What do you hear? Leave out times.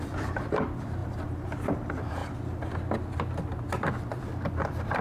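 Plastic engine housing cover of a Stihl BR800 backpack blower being worked onto the unit and pressed into place by hand: faint rubbing of plastic on plastic.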